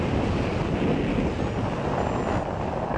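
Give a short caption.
Flight wind buffeting the microphone of a paraglider pilot's camera: a loud, steady rush.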